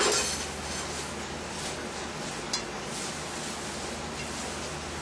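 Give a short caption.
Kitchen work sounds.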